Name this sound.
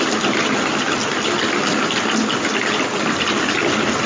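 rain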